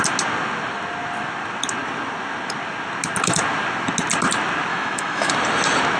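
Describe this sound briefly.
Computer keyboard keystrokes entering terminal commands.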